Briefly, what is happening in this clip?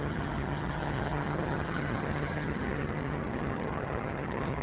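Steady outdoor background noise: a low rumble with an even hiss over it, without breaks.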